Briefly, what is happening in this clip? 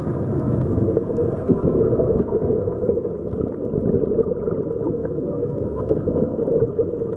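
Muffled underwater noise picked up by a camera below the surface: a steady, dense rumble of water with a faint steady hum.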